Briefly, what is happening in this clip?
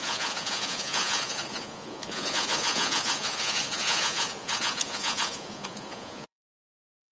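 Many camera shutters clicking in rapid bursts, overlapping one another.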